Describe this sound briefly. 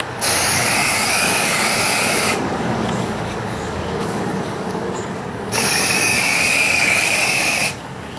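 Aerosol can of Rust-Oleum inverted marking paint spraying onto grass.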